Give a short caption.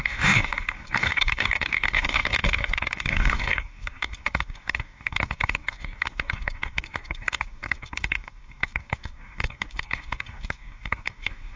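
Rapid, irregular clicking and rattling from a GoPro in its dog-harness mount, jostled with each step as the dog walks and trots.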